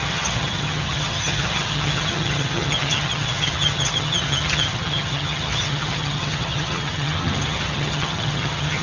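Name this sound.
bird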